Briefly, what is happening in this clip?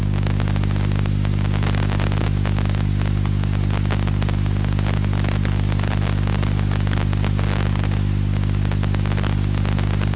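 Steady low buzz with static hiss from a TV receiver's sound on a weak amateur-television signal on 434 MHz.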